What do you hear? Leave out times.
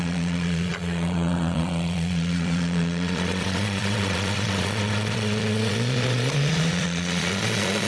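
Paramotor trike's engine and propeller running steadily.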